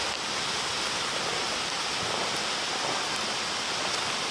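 Steady rushing noise with a single sharp click shortly after the start.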